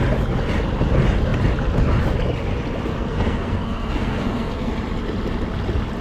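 Wind buffeting the microphone over water rushing along the hull of a moving pedal-drive kayak: a steady rumble with a splashing hiss.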